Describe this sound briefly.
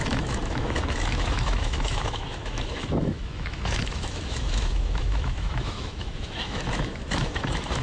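Mountain bike descending a dirt forest trail strewn with dry leaves: tyres rolling over dirt and leaves, with frequent knocks and rattles from the bike over bumps and wind rumbling on the microphone.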